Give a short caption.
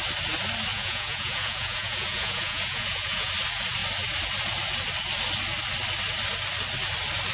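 Pork tenderloin pieces frying in a pan, a steady high sizzle, with a few faint clicks as metal tongs turn the meat.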